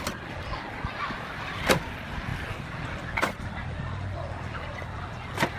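Hard red hexagonal paving blocks clacking against each other as they are picked up and set by hand: about four sharp knocks, a second or two apart, over a steady background hiss.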